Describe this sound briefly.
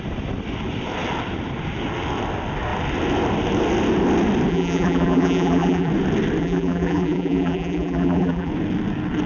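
Rockwell B-1B Lancer bomber's four turbofan jet engines at takeoff power as it lifts off and climbs away.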